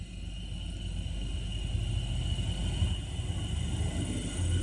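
Greater Anglia Class 720 Aventra electric multiple unit running into the platform, its rumble growing louder as it comes alongside, with a steady high-pitched whine from its electric traction equipment.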